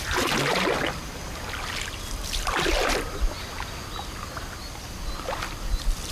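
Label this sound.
canoe paddle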